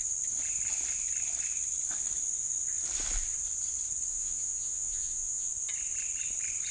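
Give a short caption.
A steady, shrill insect chorus sounds throughout. Faint runs of quick repeated bird notes come over it.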